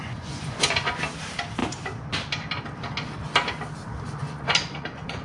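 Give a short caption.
Irregular metallic clicks and short clatters as a metal motorcycle skid plate is held against its mounts and its bolts are started, over a low steady hum.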